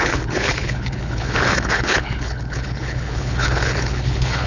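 Irregular rustling, crinkling and scraping of things being handled close to the microphone, in several short bursts, over a steady low hum.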